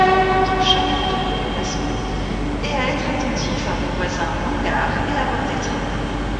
Rue Charles Domercq, Bordeaux, France - BDX Gare 02
train station
Captation : ZOOMH6
12 August 2022, 10:10